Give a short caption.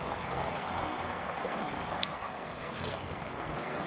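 Steady high-pitched insect chorus.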